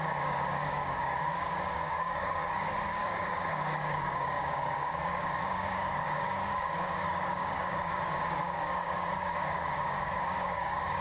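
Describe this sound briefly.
Blade 350 QX quadcopter's brushless motors and propellers humming steadily in hover, heard close up from the camera on the craft. The low part of the hum shifts in pitch now and then as the motors adjust.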